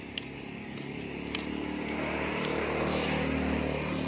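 A motor vehicle's engine passing nearby, its hum growing louder toward the end and then easing off, with a couple of light clicks early on.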